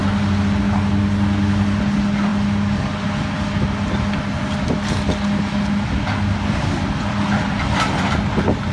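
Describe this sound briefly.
Hydraulic excavator's diesel engine running with a steady hum while its bucket tears into a concrete-block and brick wall.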